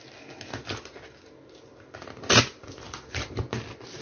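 Paper being handled and peeled apart by hand: soft rustles and small clicks, with a louder short rustle of paper about two-thirds of the way through and another at the end.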